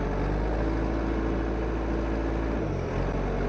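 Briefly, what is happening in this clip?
Diesel vehicle engine running, with two brief dropouts.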